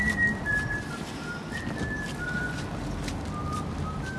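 A person whistling a slow tune: a string of short held notes that step mostly downward in pitch, over a low steady background rumble.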